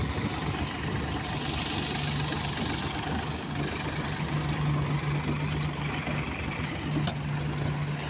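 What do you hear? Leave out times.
Tractor diesel engine running steadily under load, driving a trailed elevator implement whose conveyor lifts soil and straw into a trailer.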